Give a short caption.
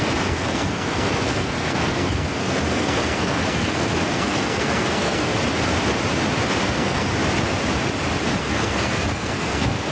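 Wahkeena Falls, a waterfall, pouring down rock in a loud, steady rush of falling and splashing water, heard close up.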